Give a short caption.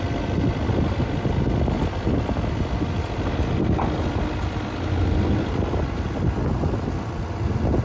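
Kubota U55-4 mini excavator's diesel engine running, with repeated clanks and knocks of steel on steel as the machine moves on the steel bed of a flatbed truck.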